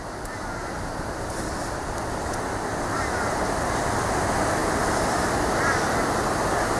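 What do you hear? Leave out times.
Steady rush of a fast-flowing river in flood.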